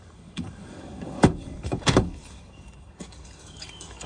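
Several sharp knocks and clicks of a small hatchback's interior fittings being handled, the loudest about one and a half seconds in and two more close together around two seconds.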